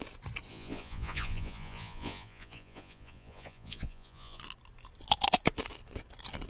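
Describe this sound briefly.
Potato chips being crunched and chewed: a run of crisp crackles.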